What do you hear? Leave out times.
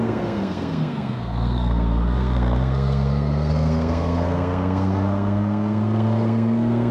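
Heavily modified big-turbo diesel pickup accelerating hard while towing a gooseneck trailer loaded with a skid steer.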